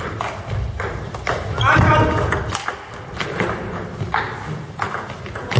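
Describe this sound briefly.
Table tennis balls clicking off bats and tables, quick irregular strokes from several rallies going on at once in a large sports hall.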